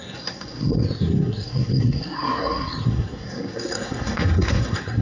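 Flock of pigeons flying over the rooftops: low fluttering bursts of wingbeats about half a second in and again near the end, with several long, high, thin whistles.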